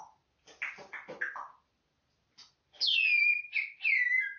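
A bird calling: a few soft, short notes, then about three seconds in a series of about four loud whistled calls, each sliding down in pitch.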